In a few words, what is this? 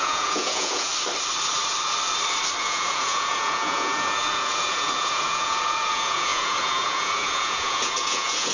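vacuum cleaner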